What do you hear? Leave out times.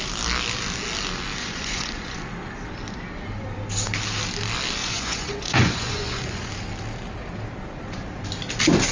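A small fetch toy thrown for a kitten, clattering and skittering across a hard tiled floor.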